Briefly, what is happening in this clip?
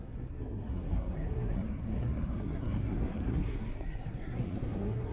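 Airflow buffeting the microphone of a camera carried on a paraglider in flight, a loud, steady rumble with a thin high whistle that comes and goes.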